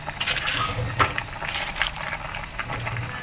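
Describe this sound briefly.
Shredded cabbage rustling and crackling as handfuls are dropped into a steel stockpot of boiling chicken-foot soup, with the pot bubbling underneath and a few sharp clicks along the way.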